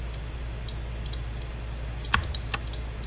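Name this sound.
mouse click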